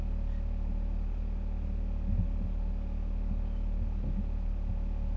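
A steady low mechanical hum, unchanging in level, with a faint thin high tone over it and a soft low knock a little before halfway.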